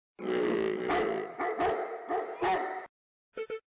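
A large dog, a bull mastiff, barking in a loud run of several barks for about three seconds. Near the end come two very short clipped sounds.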